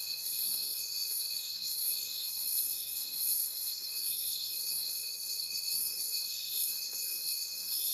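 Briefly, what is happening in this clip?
Night insect chorus.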